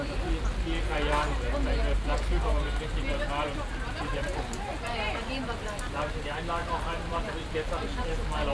refrath, markplatz, wochenmarkt, stand pütz
morgens im regen unter schirmen, einkäufe und mobilgespräche
soundmap nrw:
social ambiences/ listen to the people - in & outdoor nearfield recordings